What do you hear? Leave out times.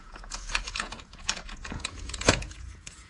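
Light, irregular clicks and taps of a metal tool being handled under the engine.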